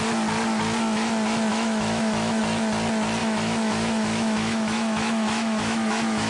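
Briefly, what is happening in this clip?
A 1995 Geo's 1.3-litre four-cylinder engine running flat out at steady high revs, with an unchanging pitch. It is being held at full throttle deliberately to blow the engine.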